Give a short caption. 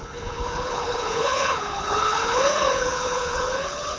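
Small quadcopter's 2400kv brushless motors and propellers whining in flight, the pitch rising and falling with throttle.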